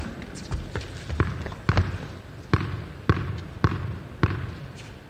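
A tennis ball bounced repeatedly on an indoor hard court in a server's pre-serve routine, about two sharp bounces a second.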